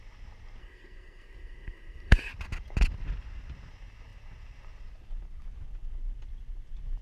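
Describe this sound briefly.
Jeep driving up an unpaved gravel road: a steady low engine and road rumble with several sharp clicks and knocks.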